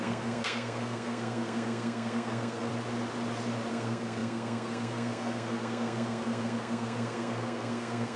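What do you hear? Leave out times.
Steady, loud machine hum with a strong low pitch.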